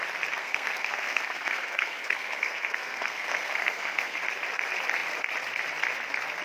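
A large audience of about 2,500 in a big theatre clapping steadily: a dense, unbroken wash of applause in a sustained ovation.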